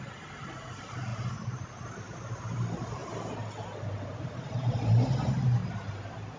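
Road traffic: a steady vehicle engine hum, with a passing vehicle growing loudest a little under five seconds in.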